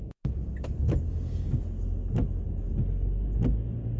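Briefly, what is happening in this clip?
Inside a parked car: a steady low rumble with scattered sharp ticks and taps.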